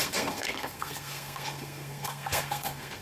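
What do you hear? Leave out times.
Light clicks and taps of a small clear plastic enclosure being handled and set down on a work mat, as a tiny magnet is fitted to its edge. The taps come scattered and irregular.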